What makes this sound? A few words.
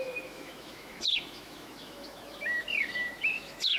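birds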